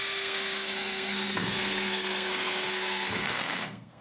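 AEG BS14 G3 Li 14-volt cordless drill-driver running steadily as it drives a 3.5×50 mm wood screw into a timber beam on clutch setting seven, which sinks the screw almost flush. The motor whine changes slightly about three seconds in and stops about three and a half seconds in.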